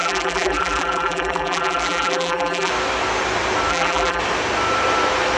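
Freeway construction noise: a heavy vehicle's reversing alarm beeps about once a second over a steady low rumbling of construction machinery.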